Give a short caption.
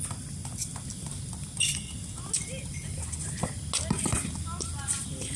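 A volleyball bouncing on a hard court.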